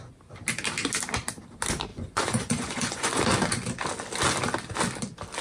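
Frozen blueberries tipped from a plastic zip bag, clicking and clattering into a plastic yogurt cup, with the bag rustling. The quick irregular clicks stop suddenly near the end.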